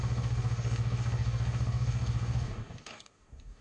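Kawasaki Versys 650's parallel-twin engine idling steadily, then stopping nearly three seconds in and dying away. A few light clicks follow.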